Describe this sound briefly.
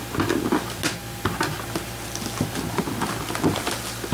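Cardboard box being handled and set down: scattered soft taps, scrapes and rustles, with a few sharper clicks.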